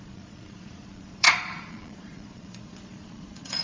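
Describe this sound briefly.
Scattered sharp metallic clicks and knocks from hands working the metal fixtures and adjustment parts of an ACF/COF bonding machine's quartz-bar stage.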